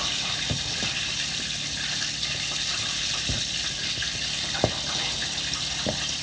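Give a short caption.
Hand-stirring flour and dough in a large mixing bowl with a utensil, giving a few light, irregular taps of the utensil against the bowl over a steady background hiss.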